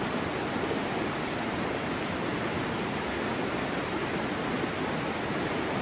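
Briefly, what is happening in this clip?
Steady, even rushing of water, a constant hiss with no rise and fall of separate waves.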